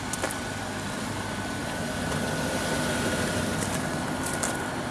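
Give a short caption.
A motor vehicle's engine idling steadily.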